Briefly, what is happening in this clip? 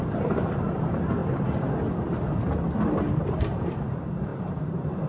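Narrow-gauge cave train running: a steady low rumble of wheels on rail, with a couple of sharp clicks.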